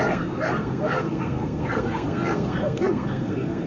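Dogs barking and yapping in short repeated bursts, about two a second, over people talking nearby, with a single sharp click about three seconds in.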